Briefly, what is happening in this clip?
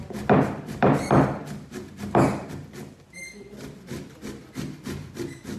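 Peeled zucchini being grated on a flat metal hand grater.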